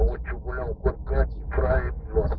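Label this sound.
voice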